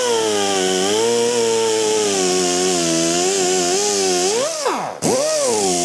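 A small power-tool motor whining at varying speed, its pitch wandering. About four and a half seconds in it speeds up sharply, cuts out for a moment, then revs back up and runs on.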